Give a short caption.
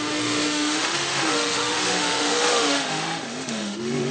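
Square-body Chevy mud truck's engine held at high revs under full throttle as it pulls through the mud, over the noise of the tyres throwing mud and dirt.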